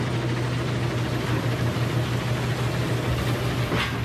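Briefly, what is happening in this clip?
Heavy diesel machinery of a gold dredge barge running steadily: the wash plant and a Caterpillar excavator, with a low engine hum. Wet gravel pours from the excavator bucket into the wash plant hopper.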